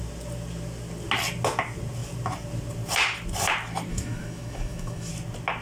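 Kitchen knife slicing through chayote onto a cutting board: five sharp knocks of the blade hitting the board, the first four in pairs about half a second apart and a last one near the end.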